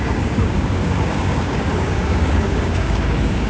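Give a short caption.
Busy city street ambience: a steady low rumble of traffic and urban noise.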